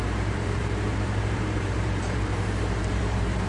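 Steady low background hum with no distinct events.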